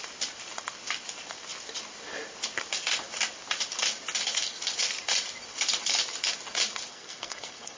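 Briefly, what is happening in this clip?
Budgerigar cracking and hulling seed in its beak: rapid, irregular crackling clicks that come in bursts with short pauses between.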